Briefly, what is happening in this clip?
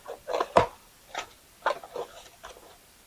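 A cardboard box being opened by hand and a filament spool in a crinkly plastic vacuum bag being drawn out: scattered scraping, rustling and crinkling.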